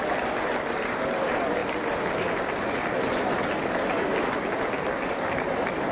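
Audience of students and staff applauding steadily, with faint voices beneath the clapping.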